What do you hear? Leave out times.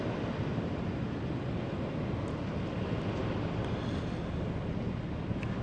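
Steady outdoor river ambience: an even rush of wind on the microphone mixed with the wash of the river's water.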